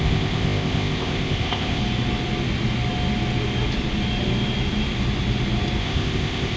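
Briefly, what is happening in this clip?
Jet airliner cabin noise during taxi after landing: a steady low rumble from the engines at taxi power and the rolling aircraft.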